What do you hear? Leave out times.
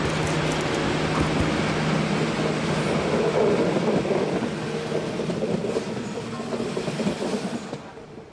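ČD RegioShark (class 844) diesel multiple unit passing close by, with a steady engine drone over the rumble of its wheels on the rails.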